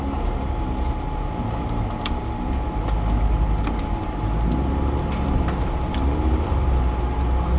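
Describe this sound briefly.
Off-road vehicle's engine idling steadily, heard from inside the cabin, with a few sharp knocks.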